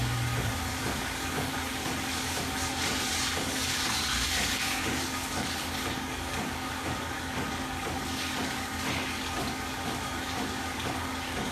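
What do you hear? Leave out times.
Milking parlor machinery running.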